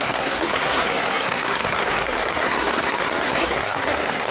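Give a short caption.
Steady rain falling, a dense even hiss of many small drops pattering.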